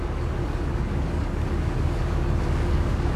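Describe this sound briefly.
Tugboat's diesel engine running steadily: a low rumble with a faint steady hum, growing gradually louder.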